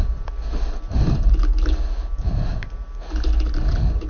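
Typing on a computer keyboard: an irregular run of key clicks over a low steady hum.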